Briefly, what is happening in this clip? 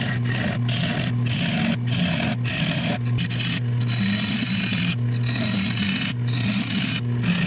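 Wood lathe running with a steady motor hum while a bowl gouge cuts a spinning juniper bowl filled with epoxy: a rough scraping full of quick ticks.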